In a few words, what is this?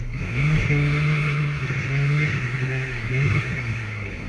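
snowmobile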